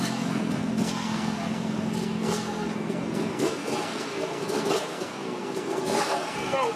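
KTM 300 two-stroke dirt bike engine running steadily at low revs, stopping about halfway through, with a crowd talking and shouting over it and after it.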